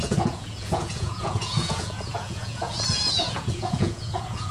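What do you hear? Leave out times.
A baby monkey and a kitten scuffling on a woven mat: many soft knocks and rustles.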